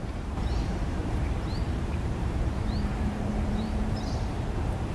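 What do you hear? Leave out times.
Outdoor ambience.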